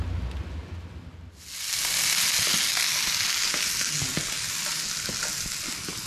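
Flounder frying on a hotplate: a loud sizzle that starts suddenly about one and a half seconds in and slowly eases, with small pops and crackles through it. Before it, a low steady hum.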